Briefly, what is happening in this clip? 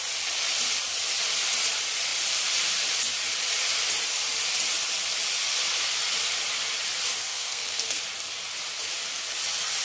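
Washed, chopped spinach sizzling steadily in hot oil in a frying pan, a continuous even hiss as the wet leaves cook.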